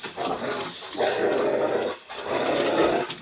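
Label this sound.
dog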